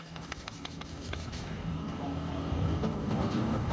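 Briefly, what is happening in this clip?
Chairlift machinery at the lower station.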